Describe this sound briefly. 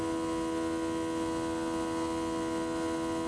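Boeing 737's CFM56 turbofan engines at climb power, heard inside the cabin beside the wing: a steady rushing drone with several steady whining fan tones over it.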